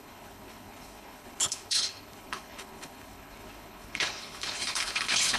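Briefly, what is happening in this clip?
Plastic hair-dryer parts and small metal tools handled on a table: scattered clicks and knocks.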